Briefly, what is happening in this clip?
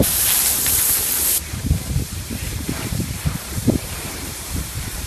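Wind buffeting the microphone.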